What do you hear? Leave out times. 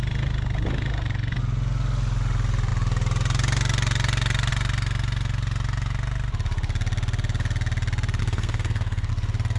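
ATV engine running as the four-wheeler tows a loaded trailer through deep snow.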